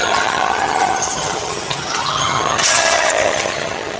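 Badminton play on a wooden sports-hall floor: footfalls and shoe squeaks on the court, with racket strikes on the shuttle, the sharpest hit coming near three seconds in.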